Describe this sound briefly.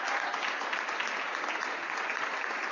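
Audience applauding.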